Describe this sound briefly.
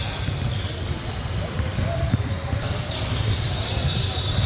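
Basketball being dribbled and bounced on a hardwood gym floor, short sharp thuds scattered throughout, over indistinct chatter and the steady hum of a large gym.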